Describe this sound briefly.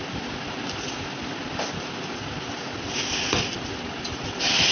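Unboxing handling noise: plastic-wrapped speakers and polystyrene foam packing rustling and rubbing, with small scattered clicks, over a steady background hiss.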